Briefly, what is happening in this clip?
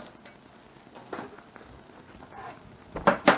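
Kitchen items being handled: scattered clicks, knocks and light rustles.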